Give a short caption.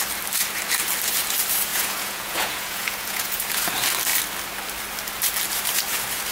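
Paper yarn crackling and rustling in faint, irregular little clicks as it is drawn through the stitches with a large crochet hook while single crochet is worked.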